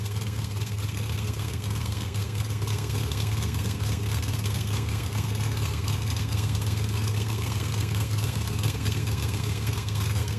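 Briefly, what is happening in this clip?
Pulling truck's freshly repaired engine running at a steady idle, with no knocking or banging, which the owner takes as a sign the engine is fine.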